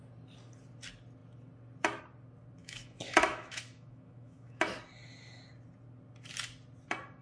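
Baking parchment crinkling and light taps on a metal baking tray as raw cookie dough is pressed flat by hand: about a dozen short, sharp sounds at irregular intervals, the loudest about three seconds in, over a faint low hum.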